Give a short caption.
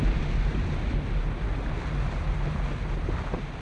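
Wind buffeting the microphone of a camera on a moving vehicle, a dense low rumble with road noise underneath.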